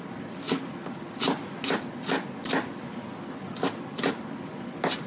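Kitchen knife chopping onion on a wooden cutting board, about nine sharp chops at an uneven pace with a short pause around the middle.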